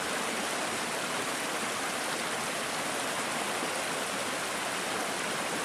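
A small woodland brook tumbling over rocks and a little cascade close by: a steady, even rush of water.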